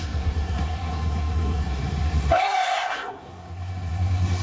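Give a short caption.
Diesel-electric locomotive hauling a passenger train approaches and passes underneath, its engine running with a deep steady drone.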